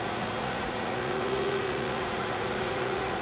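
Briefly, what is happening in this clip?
Engine of a marine travel lift (mobile boat hoist) running steadily.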